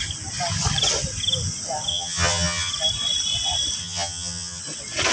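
Crickets chirping in short repeated trills over a steady high insect drone, with low murmured voices. A soft knock comes near the end.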